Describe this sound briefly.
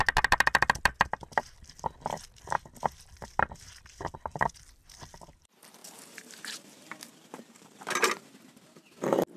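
Peppercorns, cumin and fennel seeds dry-roasting in an aluminium kadai, rattling and scraping under a metal spatula.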